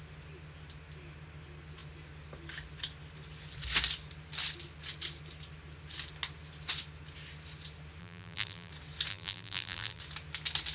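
Scattered light clicks and crinkles of hands handling foil trading-card packs and cards, over a steady low hum. The loudest rustle comes about three and a half seconds in, with another just before the end.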